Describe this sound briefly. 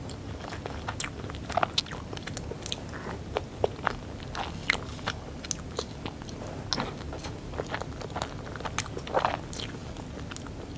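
Close-miked eating of soft chocolate cake: chewing and mouth sounds with scattered short clicks and taps, some from a metal fork against the plastic cake tray.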